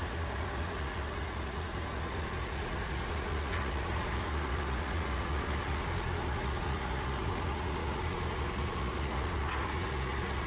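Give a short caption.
Farm tractor engine running steadily at low speed with an even, rapid pulse, the front loader raised.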